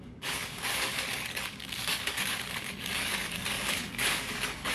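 Plastic packaging crinkling and rustling loudly as it is handled and torn open, starting about half a second in.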